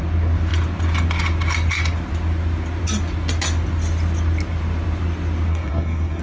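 Light metallic clicks and clinks of small brass oil lamps being handled, several in quick succession in the first two seconds and a few more a little past three seconds, over a steady low hum.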